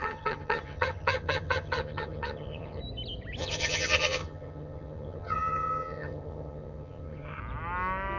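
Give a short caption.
Cattle mooing in a run of separate calls, mixed with higher, bleating calls.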